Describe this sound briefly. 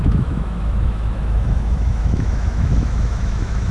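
Skoda Octavia RS engine idling, a steady low rumble, with wind buffeting the microphone.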